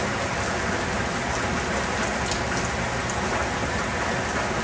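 Steady rain falling: an even hiss with a few distinct drops standing out.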